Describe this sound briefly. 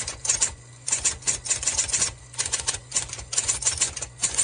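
Late-1960s IBM Model D electric typewriter typing at a steady pace, a fast run of sharp key strikes broken by a couple of short pauses. The motor hums steadily underneath.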